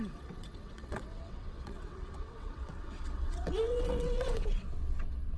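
Car door unlocked and opened as a person climbs in, with a few short clicks about half a second in. From about halfway a heavy low rumble fills the car's cabin.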